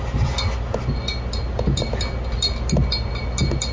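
A paintbrush being rinsed in a glass jar of water, clinking against the glass: a run of faint, light clinks, about three a second, some with a short glassy ring, and a few soft knocks.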